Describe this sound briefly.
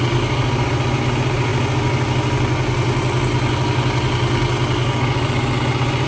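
Work Sharp Ken Onion Edition electric belt sharpener running steadily with a low hum, driving a leather stropping belt on its blade grinding attachment while a Damascus straight razor's edge is held against the belt.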